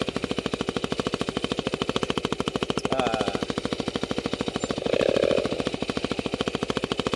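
Yamaha WR250F's 250 cc single-cylinder four-stroke engine running at low revs with an even, rapid beat as the dirt bike rides down a hill. A short louder patch comes about four and a half seconds in.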